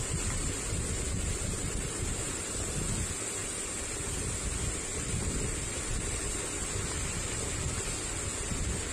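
Washed spinach sizzling in hot oil in a frying pan: a steady, even hiss.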